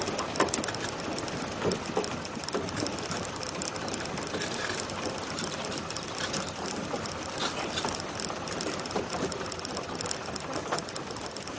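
Off-road vehicle driving along a rough, rutted dirt track: steady running and rattling noise with frequent short knocks and clatters as it goes over the bumps.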